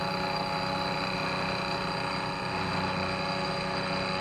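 Vertical milling machine's end mill taking a 1/8-inch roughing cut in an aluminum steering damper bracket, the table fed by hand-cranking both hand wheels. A steady cutting sound with several constant tones from the running spindle.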